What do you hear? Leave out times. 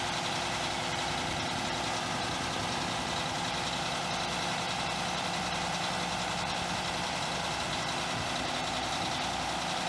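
Mack CH-5500 six-cylinder turbo diesel of a 1983 Mack dump truck running steadily.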